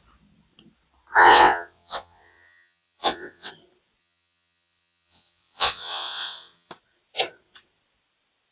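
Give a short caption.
Paper sticker sheets rustling, with circle stickers peeled off and pressed down onto a paper planner page.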